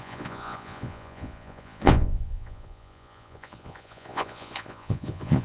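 A Range Rover Evoque's door shuts with a heavy, deep thud about one and a half seconds in, and the outside noise drops away after it. A few light clicks and knocks inside the cabin follow near the end.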